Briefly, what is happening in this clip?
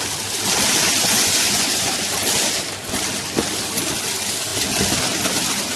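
Numatic Henry canister vacuum cleaner running, its metal wand sucking hamster food and seeds off a wooden floor, with scattered clicks of seeds rattling up the tube.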